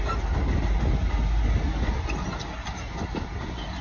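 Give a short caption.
Komatsu crawler bulldozer's diesel engine running under load as it pushes soil.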